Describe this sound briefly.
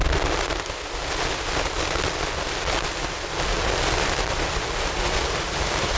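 Wind buffeting an outdoor camera microphone: an uneven rumbling noise with gusty crackles.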